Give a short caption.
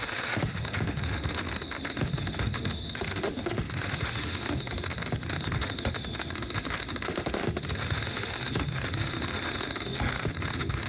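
Aerial fireworks bursting overhead in a rapid, irregular series of booms and sharp cracks over a constant low rumble. A steady high-pitched tone runs underneath.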